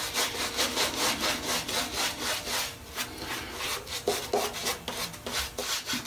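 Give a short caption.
Shaving brush lathering a stubbled face: a quick, steady scrubbing swish of bristles on skin and whiskers.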